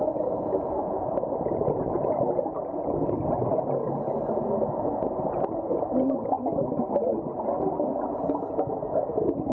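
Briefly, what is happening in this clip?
Continuous muffled underwater noise picked up through an underwater camera, a dense low rumble and gurgle that holds steady throughout.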